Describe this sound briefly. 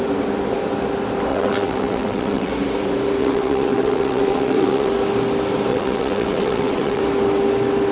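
Powermatic PM2244 drum sander running steadily, its drum motor just up to speed.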